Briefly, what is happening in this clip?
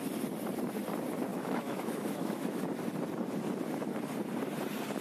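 Wind rushing over the microphone of a camera riding in a moving vehicle, mixed with road noise, a steady unbroken rush.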